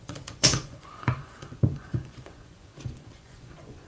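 Small, sharp metal clicks and taps as a screwdriver works at the bear-trap safety spring in a break-barrel air rifle's trigger assembly, five or six irregular ones, the sharpest just over half a second in.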